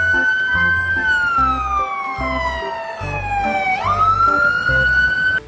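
Fire engine siren wailing: a high tone that holds, falls slowly over about three seconds, then rises quickly again and cuts off suddenly near the end.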